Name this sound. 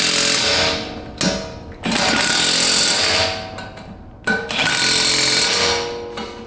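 impact driver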